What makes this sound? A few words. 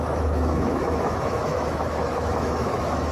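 bulldozer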